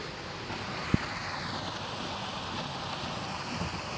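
Steady rush and splash of creek water pouring through a homemade water wheel with white PVC-pipe paddles, with one sharp knock about a second in and a faint whine that drops in pitch shortly after.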